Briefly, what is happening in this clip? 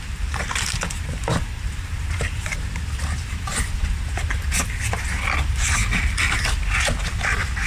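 Cardboard and paper packaging being handled: irregular rustles, scrapes and clicks as leaflets are moved and headphones are worked out of a cardboard insert.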